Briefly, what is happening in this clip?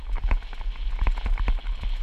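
Downhill mountain bike descending a rough dirt and gravel trail: heavy wind rumble on the camera microphone, tyres crunching over the loose surface, and the bike rattling and knocking over rocks and bumps throughout.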